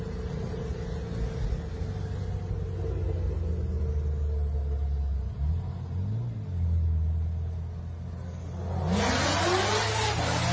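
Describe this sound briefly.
Cars running at highway speed: a steady low engine drone.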